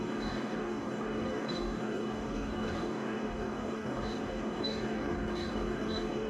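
Short high-pitched confirmation beeps from an office multifunction copier's touchscreen as its keys are tapped, about nine of them at uneven intervals. Under them is a faint steady hum.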